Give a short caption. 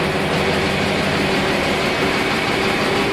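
John Deere 4020's six-cylinder diesel engine running steadily as the tractor is driven.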